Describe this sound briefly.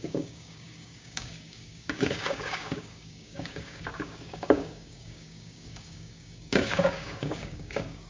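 Raw pork knuckle pieces being pushed off a plastic bowl with a spatula into a pan of boiling broth.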